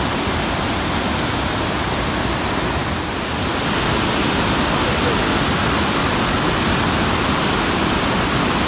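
Water rushing over the crest of Montmorency Falls, heard from just above: a loud, steady roar of falling water that grows louder and brighter about three and a half seconds in.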